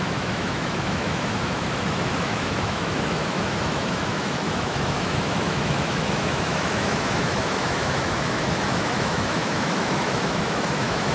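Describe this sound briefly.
Creek in flood rushing over a low-water road crossing: a steady rush of fast, high whitewater that holds even throughout.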